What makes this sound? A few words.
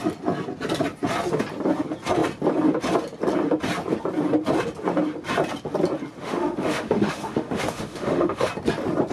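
hand plane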